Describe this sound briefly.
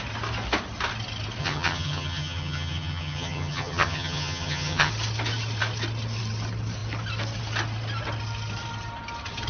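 Toyota pickup's engine running steadily at low revs while crawling over rock, rising briefly a few times, with scattered light clicks and knocks.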